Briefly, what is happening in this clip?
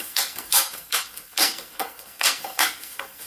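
Plastic screen bezel of a Dell Inspiron 17 3721 laptop being pressed back onto the lid.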